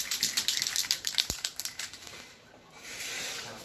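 Aerosol spray paint can being shaken: the mixing ball rattles in quick clicks for about two seconds, then a short steady hiss of spray near the end.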